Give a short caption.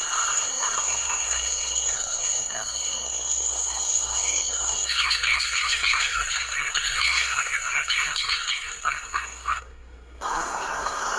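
White-fronted nunbird recordings played one after another: three stretches of fast, dense chattering call notes, each cut in abruptly, over a steady high-pitched tone.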